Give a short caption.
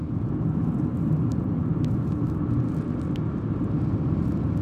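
Car driving along a paved mountain road: a steady low rumble of engine and tyres.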